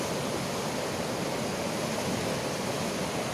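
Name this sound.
river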